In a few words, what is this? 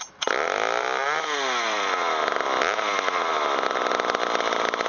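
chainsaw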